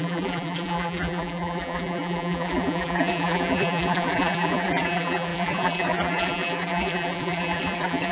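Container freight train's wagons rolling past on the near line: a steady rumble of wheels on rail that grows louder about three seconds in, when a faint high wheel squeal also comes in.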